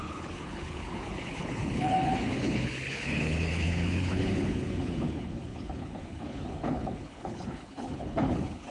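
Diesel engine of a Mitsubishi Canter light box truck driving up off a ferry's bow ramp onto the steel gangway, loudest as it passes close about three to four seconds in. Near the end come a few sharp clanks as its wheels roll over the steel ramp plates.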